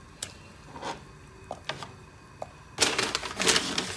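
Kitchen handling sounds: a few light clicks and taps, then about three seconds in a loud stretch of rustling and crinkling.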